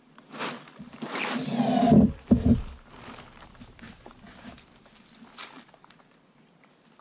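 A cordless drill runs for about two seconds, its whine rising, and ends in a couple of heavy knocks on the wooden stretching frame; lighter clicks and handling noises follow.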